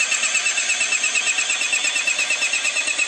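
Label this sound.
paint sprayer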